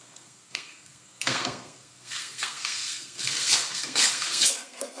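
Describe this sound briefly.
Metal tools and drill parts being handled while a drill chuck is worked off.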